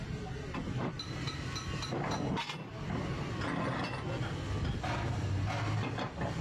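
Steel tools and parts clinking and knocking against a truck clutch pressure plate's cover as it is worked on by hand. There are several sharp metal knocks, one of them ringing briefly, over a steady low hum.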